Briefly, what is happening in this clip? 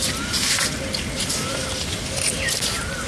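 Hands kneading and pressing bait dough in a steel plate: irregular soft scrapes and clicks.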